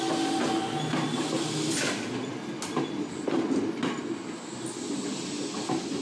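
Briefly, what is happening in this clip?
Toei 5300-series train rolling slowly into the depot.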